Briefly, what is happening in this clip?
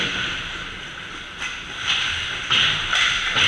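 Ice hockey play on an indoor rink.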